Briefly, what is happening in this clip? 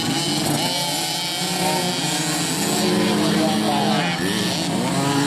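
Dirt bike engines revving as the bikes race over the track, their pitch rising and falling with the throttle.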